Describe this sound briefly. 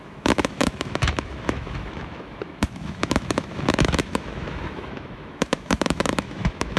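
Aerial fireworks shells bursting in rapid salvos.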